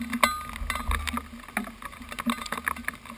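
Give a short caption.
Irregular small clicks and knocks with a few low thumps, picked up through the housing of an action camera mounted on a mountain bike while the bike is handled.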